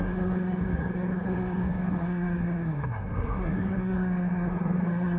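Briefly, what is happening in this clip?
Sport motorcycle engine running on a race track, heard onboard under a dense rush of wind noise.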